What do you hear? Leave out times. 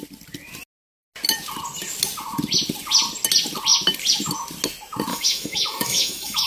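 A steel spoon clinks and scrapes against a glass bowl while mixing wet onion pieces.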